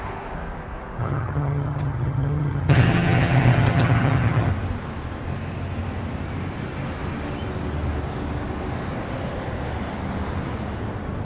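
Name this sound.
vehicle engine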